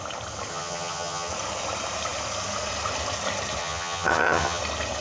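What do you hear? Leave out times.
Beef and spice masala sizzling steadily as it fries in an aluminium pressure cooker pot, with a little water just added so the masala does not burn.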